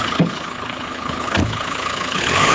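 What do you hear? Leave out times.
Police car engine idling steadily.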